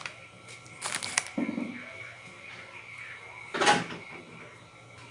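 Brief kitchen handling noises: a few short rustles, a soft low thump, and a louder rustle or knock about three and a half seconds in, as a small plastic packet of colorau is handled over a plastic bowl of chicken.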